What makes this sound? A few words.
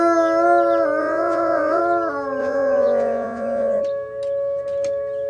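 dog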